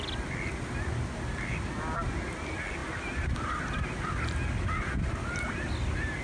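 Common Goldeneye ducklings peeping faintly, many short high calls in quick succession, over a low rumble.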